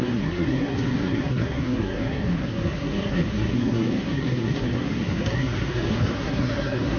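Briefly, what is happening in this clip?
Steady mechanical hum of the shop's background noise.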